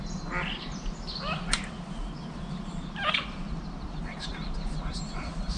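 Ducks calling on the marsh at dawn: a string of short, rising calls, about one a second.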